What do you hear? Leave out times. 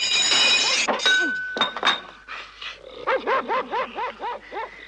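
Dogs barking and yelping in quick bursts.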